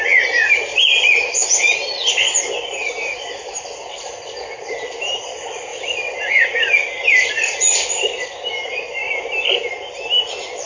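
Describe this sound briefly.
Small birds chirping and calling over and over above the steady rush of a shallow stream running over rocks.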